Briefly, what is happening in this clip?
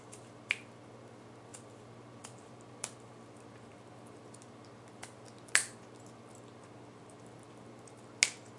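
Small dog nibbling at a fleece blanket.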